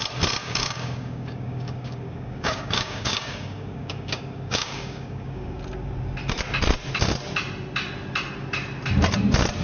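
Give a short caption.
Handheld pneumatic tool running bolts into an aluminium skid plate, in several short runs of rapid clicking separated by pauses, over a steady low hum.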